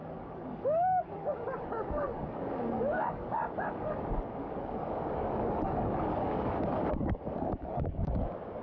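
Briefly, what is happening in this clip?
A waterfall pouring and splashing close to the microphone, a steady rushing of water.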